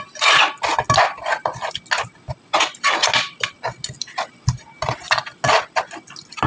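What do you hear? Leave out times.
Wet squishing and squelching of a bare hand rubbing sauce-coated lamb pieces around in a baking pan.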